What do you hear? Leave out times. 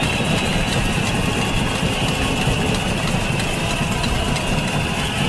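A large protest crowd making noise with a batucada: drumming and banging merge into a continuous, dense rattling din with a heavy low rumble underneath.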